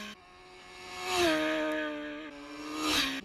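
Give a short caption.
Racing motorcycles going past at high revs, one after another, each one's engine swelling and fading as it passes.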